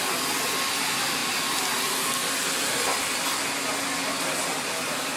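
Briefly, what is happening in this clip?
Steady rushing noise, like air moving through ventilation.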